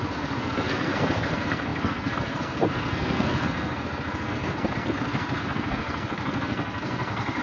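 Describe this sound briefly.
Royal Enfield Himalayan motorcycle's single-cylinder engine running steadily under way.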